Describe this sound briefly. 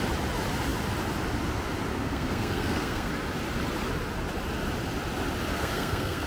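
Small sea waves breaking and washing up a sandy beach in a steady, surging hiss, with wind rumbling on the microphone.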